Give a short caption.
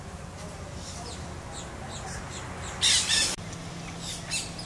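Nanday parakeets chattering: short, harsh screeching calls at scattered intervals.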